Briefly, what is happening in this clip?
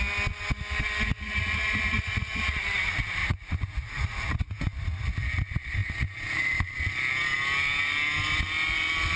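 Two-stroke racing kart engine heard on board under hard acceleration: its revs climb several times along the straights and drop back as the kart slows for corners.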